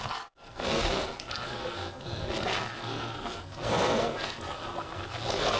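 Sea water splashing and lapping against a small outrigger boat, an even rush that swells every second or two, with a brief cut to silence about half a second in.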